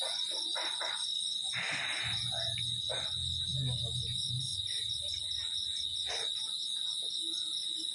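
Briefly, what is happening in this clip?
Night chorus of crickets and other insects, a steady pulsing trill in several high pitches at once, broken by a few faint clicks.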